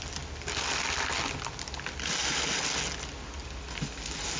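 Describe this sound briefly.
Packaging being handled: irregular crinkling and rustling in bursts.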